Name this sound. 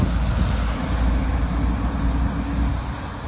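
road traffic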